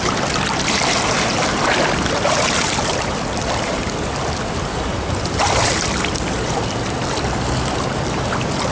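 Pool water splashing and churning from a swimmer doing one-arm backstroke: a steady wash from the flutter kick, with several louder splashes as the arm enters and pulls through the water.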